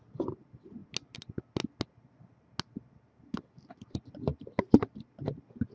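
Irregular sharp clicks and light taps of hands working at the plastic screen bezel of an Asus U30JC laptop, with the loudest cluster about four and a half seconds in.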